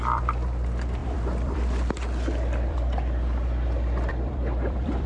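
A sportfishing boat's engine running with a steady low drone under a haze of wind and water noise, with one sharp knock about two seconds in.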